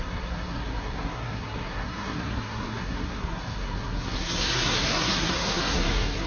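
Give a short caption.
Car driving in city traffic: a steady low rumble of engine and road.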